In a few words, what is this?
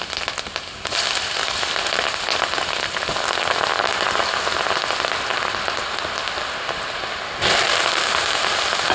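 frying oil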